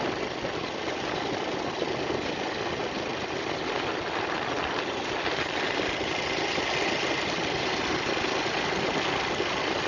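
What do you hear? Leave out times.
A vehicle engine running steadily while travelling along a road, with road and wind noise.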